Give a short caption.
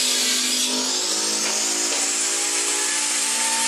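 Table saw (a circular saw blade set through a wooden bench top) running steadily while a sheet of laminated particle board is fed through it and cut. Its hum shifts in pitch a few times over a continuous cutting hiss.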